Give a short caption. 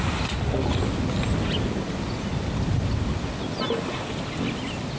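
African bush elephants wallowing in a muddy waterhole: wet mud and water sloshing and slapping.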